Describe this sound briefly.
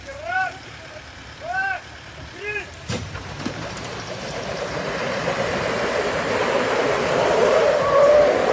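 Toyota Land Cruiser Prado and Mitsubishi Pajero engines revving hard under load as their tyres spin on loose dirt and gravel in a tow-strap tug-of-war.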